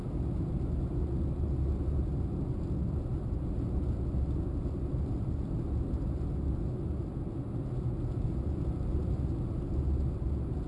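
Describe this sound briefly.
Car cruising at road speed heard from inside the cabin: a steady low rumble of tyres and engine.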